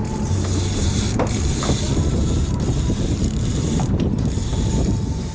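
Offshore fishing reel being worked against a hooked king mackerel, a steady mechanical whirring and clicking from the reel over a constant low rumble of boat engine and wind.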